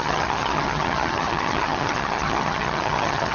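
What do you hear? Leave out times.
Shallow stream running over stones and gravel: a steady rushing of water.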